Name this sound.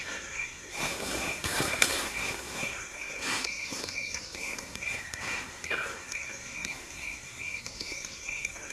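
cricket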